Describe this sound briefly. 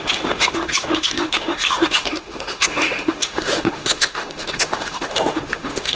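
Close-up eating sounds from two people: steady chewing with many small wet clicks and lip smacks, broken by several louder slurps of noodles and broth from metal bowls.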